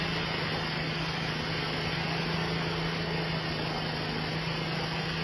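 Steady hiss with a low, even hum underneath: room tone picked up by an indoor Nest security camera's microphone.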